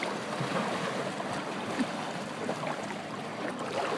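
Shallow lake water lapping and sloshing, with light splashes around a child's inflatable float.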